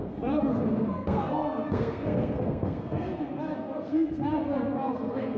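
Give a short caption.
Wrestlers' bodies hitting the ring canvas with a few thuds.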